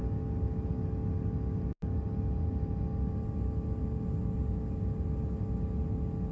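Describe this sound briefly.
Cabin noise of an Airbus A350-900 in its initial climb after takeoff, heard beside the wing.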